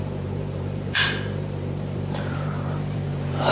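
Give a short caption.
A room light switch clicks on.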